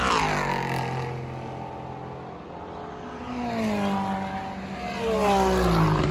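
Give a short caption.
Race cars passing at speed close by, one after another, each engine note dropping in pitch as the car goes past. Gear changes are heard between the passes.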